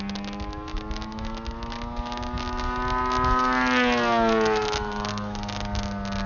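Engine of an Extra 330 SC aerobatic model plane flying a pass: its pitch climbs as it approaches and slides down as it goes by, loudest about four seconds in.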